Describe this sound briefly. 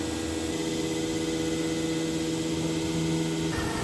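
Steady hum of an Excitech nesting CNC router line, with its motors and vacuum pumps running, broken by occasional sharp clicks and knocks from the machine.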